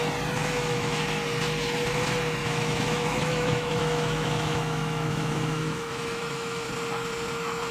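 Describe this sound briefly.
Shop vacuum running steadily while the boat's upholstery and deck are vacuumed. Its motor whine wavers slightly as the nozzle moves over surfaces.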